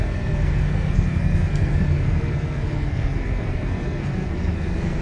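Scania K230UB single-decker bus with a five-cylinder diesel engine running as it drives along, heard from inside the passenger saloon as a steady low drone mixed with road and tyre noise.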